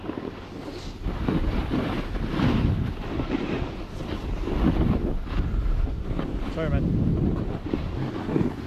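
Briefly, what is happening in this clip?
Wind buffeting the camera's microphone while snowboarding downhill, mixed with the board's edge scraping over snow, swelling louder in several surges through the turns.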